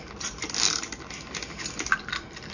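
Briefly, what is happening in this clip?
Hand-pump spray bottle squirting water onto a toy car: several quick hissing sprays with the click of the trigger.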